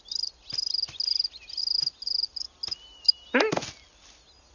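Crickets chirping in repeated short high trills, field ambience, with a few faint clicks and a short pitched vocal sound about three and a half seconds in.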